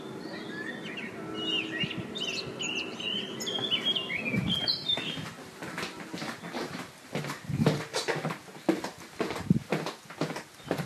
inner city Krefeld, Deutschland - mobile ice cream shop
...tried to catch the sound of the – mobile ice cream shop – coming up abruptly everyday in summertime, giving people a homelike feeling...recorded through the open window of a flat, using an iphone.